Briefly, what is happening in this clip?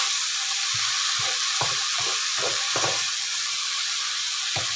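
Cassava and papaya leaves sizzling in a hot wok as a little water is poured in, with a wooden spatula scraping and tapping against the pan as they are stirred.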